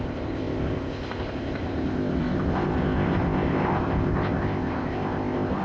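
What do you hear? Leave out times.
Firefighting helicopter with a water bucket slung on a long line, its rotor and engine running steadily as it hovers low to dip the bucket into a river.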